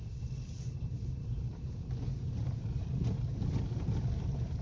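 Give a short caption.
A car driving on a rough dirt track, heard from inside the cabin: a steady low rumble of engine and tyres, with a few faint clicks and rattles.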